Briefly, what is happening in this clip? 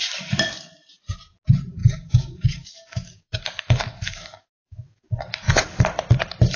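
Spatula mixing powdered sugar into softened butter in a glass bowl: irregular soft taps and knocks against the glass.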